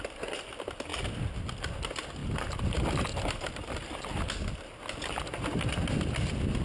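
Mountain bike riding fast down a rough forest trail: a low rumble of tyres over dirt and rock, with frequent sharp clicks and knocks as the bike rattles over roots and stones.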